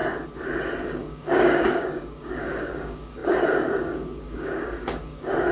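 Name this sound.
breathing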